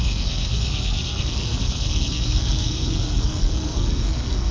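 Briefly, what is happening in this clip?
Annual summer cicadas buzzing.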